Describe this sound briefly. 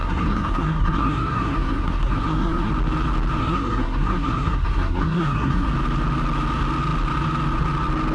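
Motorcycle engine running steadily at cruising speed, heard from a camera mounted low on the bike, with a steady high whine over the engine hum.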